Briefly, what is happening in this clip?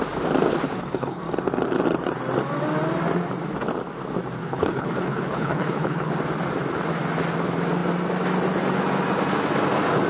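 Motorcycle engine running at a steady cruising speed with a low hum, under heavy wind buffeting on the bike-mounted camera's microphone.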